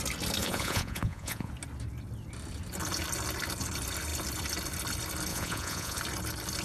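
Engine coolant draining in a steady trickle from the open side coolant flange of a 2003 VW Golf MKIV after the hose is pulled off. A single sharp click comes about half a second in, and the even trickle settles in about two and a half seconds in.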